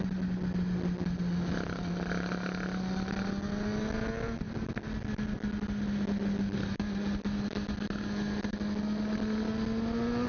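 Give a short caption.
Motorcycle engine idling.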